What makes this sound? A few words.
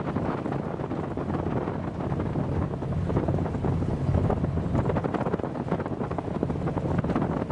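wind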